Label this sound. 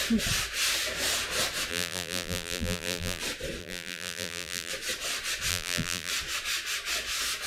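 sanding sponge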